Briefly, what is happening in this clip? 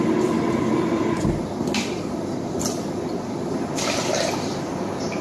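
Kitchen tap running water into a plastic measuring cup, a steady rush, with a few light clicks and knocks of the cup against the tap and sink.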